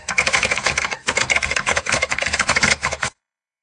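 Computer keyboard typing: rapid, irregular key clicks many times a second, stopping abruptly a little over three seconds in.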